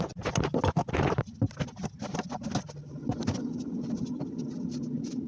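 A quick run of knocks and rattles as a phone is handled and set down, with one sharp knock a little after the middle. Then a steady low hum with faint scratching of a pen on a notebook.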